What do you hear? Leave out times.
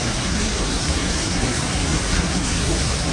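Paint booth air handling running steadily, with the hiss of a compressed-air spray gun cutting in and out as the trigger is pulled.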